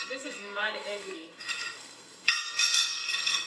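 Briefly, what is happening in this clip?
A cast iron pot and its lid clinking and rattling as they are lifted out of a cardboard box, with plastic wrapping crinkling as it is pulled off.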